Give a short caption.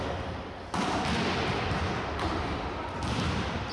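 Volleyball rally in a large gym hall: the ball is struck again and again with sharp thuds, over players' shouts and voices echoing in the hall.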